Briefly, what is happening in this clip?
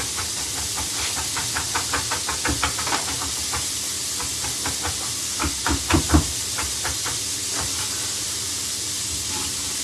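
Chef's knife chopping green chilies on a wooden chopping board.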